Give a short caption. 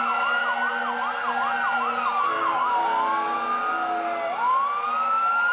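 Several emergency-vehicle sirens sounding at once from passing fire engines and ambulances.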